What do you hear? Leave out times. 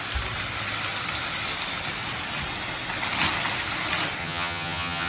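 Blower fan of an inflatable Christmas snowman running with a steady rushing hiss of air, with a couple of brief thumps.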